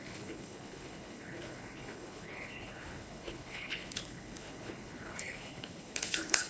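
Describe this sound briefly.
Close-miked eating sounds: chewing mouthfuls of mutton kacchi biriyani eaten by hand, with scattered wet mouth clicks and smacks.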